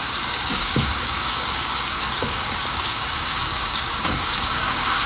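Sliced mushrooms sizzling steadily in canola oil in a stainless steel pan, with a few light scrapes of a spatula stirring them.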